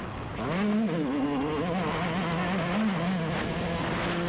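Yamaha YZ 144's two-stroke engine, a 144 cc big-bore YZ125, ridden on a motocross track. The note dips, revs back up about a second in, then rises and falls as the throttle is worked, before dropping away near the end into a rushing noise.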